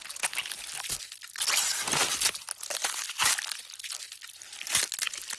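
A run of sudden crashes and crunching breaks, one after another at uneven intervals, like objects being smashed and debris scattering.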